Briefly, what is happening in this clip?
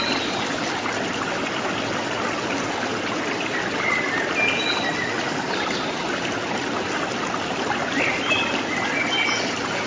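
Steady trickle of a flowing stream.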